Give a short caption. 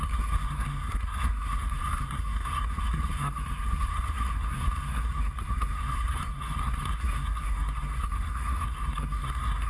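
Kitfox Series 5 light aircraft's engine and propeller running steadily, heard from inside the cockpit, with a steady whine over the engine noise.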